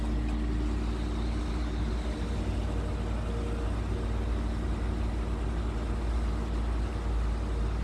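Steady low mechanical hum and rumble with a few faint steady tones, unchanging throughout.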